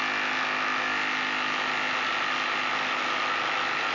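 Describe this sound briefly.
Milwaukee 2962-20 half-inch mid-torque impact wrench hammering steadily as it drives an 8-inch by 5/16-inch lag screw into a log under heavy load.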